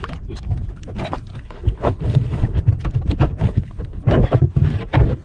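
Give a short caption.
Irregular knocks and thuds of gear and a paddle handled against a small wooden outrigger boat, over a steady low rumble.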